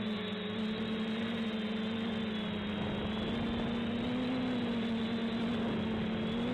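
FPV quadcopter's electric motors and propellers buzzing loudly, heard close up from the onboard camera. The steady hum, with a faint high whine above it, wavers slightly in pitch as the throttle changes.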